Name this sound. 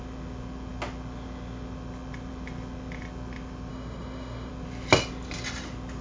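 soldering tools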